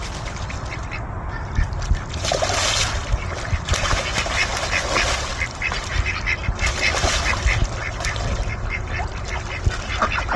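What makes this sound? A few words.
duck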